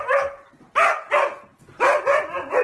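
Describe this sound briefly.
A husky barking and yowling.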